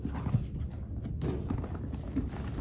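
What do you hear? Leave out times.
Hands handling and turning over a cardboard product box: soft scuffs and a few dull thumps.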